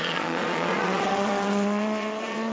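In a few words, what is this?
race car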